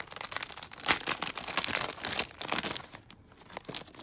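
Clear plastic sleeve crinkling as hands handle a pack of paper red envelopes: a dense crackle, loudest in the middle and easing off near the end.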